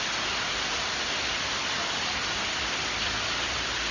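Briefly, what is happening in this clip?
Heavy tropical rain pouring onto a flooded street, a steady, even hiss.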